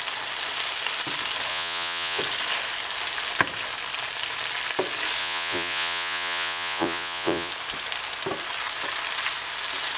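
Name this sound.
frying food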